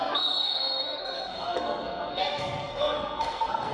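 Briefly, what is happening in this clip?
A basketball bouncing on a concrete court, with repeated knocks throughout, under nearly constant calling and shouting from players and onlookers.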